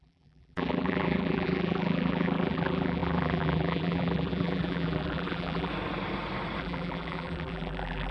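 Helicopter passing overhead. Its sound cuts in suddenly about half a second in, then the rotor and engine run steadily, slowly dropping in pitch and fading a little.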